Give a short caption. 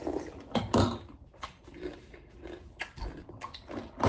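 Someone eating crunchy cereal with milk from a ceramic bowl with a spoon: scattered clicks and crunches.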